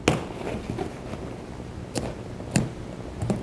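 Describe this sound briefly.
Stitching threads of a car seat cover seam snipped with a razor blade and popping as the fabric is pulled apart: a string of small sharp ticks, about seven, at uneven intervals.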